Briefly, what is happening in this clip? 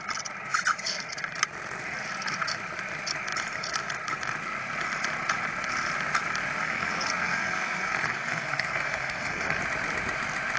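The small two-stroke engine of an ABG (Velo) VAP moped running steadily under way, growing gradually louder as the ride goes on, with a few sharp clicks.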